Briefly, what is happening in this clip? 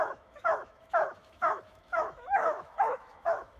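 Hounds barking treed.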